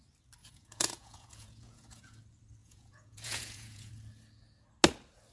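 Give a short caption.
Dry wood cracking and knocking in a long series of sharp, irregular strikes, some in quick pairs.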